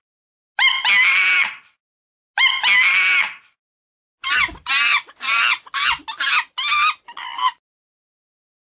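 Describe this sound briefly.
Monkeys calling.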